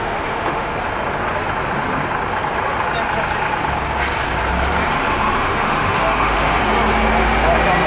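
Busy street ambience with passers-by's voices. About halfway in, a heavy vehicle's low engine rumble comes in and grows louder.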